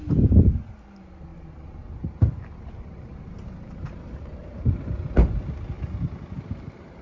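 Volvo XC90 car doors being worked: a heavy dull thud about half a second in, as of a door shutting, then a sharp click a couple of seconds later and a few knocks around five seconds in as the front door is handled.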